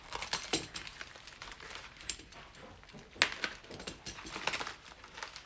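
A small taped plastic packet being cut open and handled: crinkling and rustling of the wrapping with scattered sharp clicks, the loudest about a third of a second and about three seconds in.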